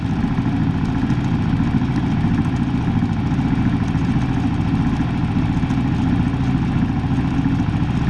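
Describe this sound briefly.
Shacklock (Fisher & Paykel) Gentle Annie top-loading washing machine spinning, heard from inside the tub.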